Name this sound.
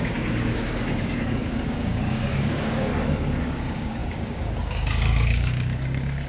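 vehicle engine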